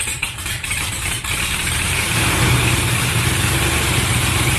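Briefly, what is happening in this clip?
LS-swapped Chevy S-10's V8, just started, running through short open zoomie headers that exit through the hood.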